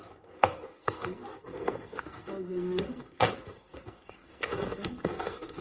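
Cardboard shipping box being pulled and torn open by hand: irregular rustling and scraping of the flaps, with a few sharp snaps and rips.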